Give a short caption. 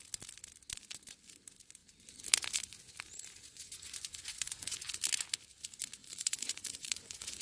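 Dry leaves burning on a saucer swing's fabric seat, crackling and popping in quick, irregular snaps.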